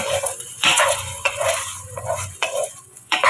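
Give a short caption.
Wooden spatula stirring thin chicken strips frying in butter in a pan.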